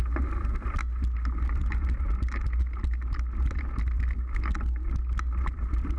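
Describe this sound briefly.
Mountain bike ridden fast along a forest dirt trail: constant rattling and clicking as it jolts over the bumpy ground, under a loud steady low rumble of wind buffeting the microphone.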